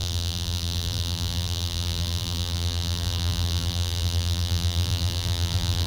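Steady high-pitched buzz of insects, with a low rumble underneath that grows slowly louder.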